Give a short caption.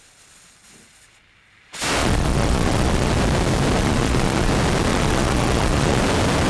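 Home-made black-powder rocket motor firing on a thrust stand.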